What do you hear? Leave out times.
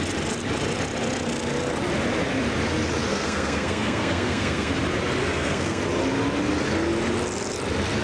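Several Trans-Am race cars' V8 engines running as the cars roll slowly down pit lane.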